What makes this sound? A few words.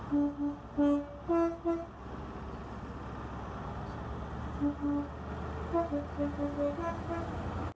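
train horn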